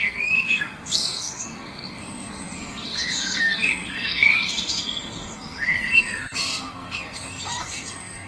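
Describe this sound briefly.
Songbirds chirping and singing, many short calls overlapping over a steady low background hiss.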